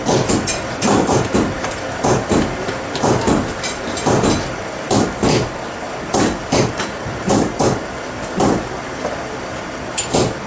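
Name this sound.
hammer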